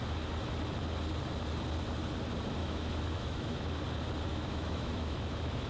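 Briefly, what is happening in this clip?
Cessna 140A light plane's piston engine and propeller running at a steady setting: a loud, even, low drone with no change in pitch.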